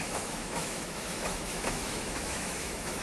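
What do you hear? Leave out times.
Empty freight wagons, boxcars and hopper cars, rolling past close by: steel wheels clacking and knocking over the rail joints amid a steady rumble and rattle.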